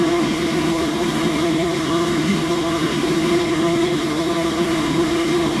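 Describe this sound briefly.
Skate sharpening machine's motor running steadily, a constant pitched hum with overtones that never changes.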